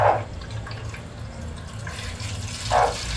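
Water trickling in a thin stream from a cup into a shallow metal drinking tray, faint. Near the end a hen gives two short, soft clucks.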